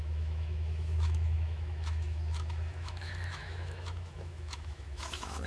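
A steady low hum with scattered faint clicks and taps.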